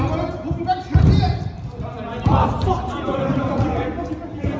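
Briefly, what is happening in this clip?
A football being kicked and thudding on artificial turf in a big echoing hall.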